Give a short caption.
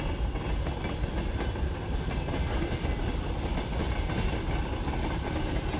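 Freight train of covered hopper wagons rolling past, their steel wheels running over the rails, loud and steady.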